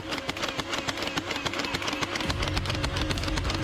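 Toy multi-barrel foam-dart blaster firing a belt of darts in a fast, even stream of clicks over a steady motor whir.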